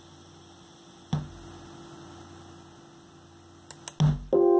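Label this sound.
monitor speaker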